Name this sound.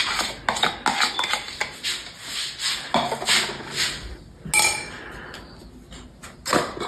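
spoon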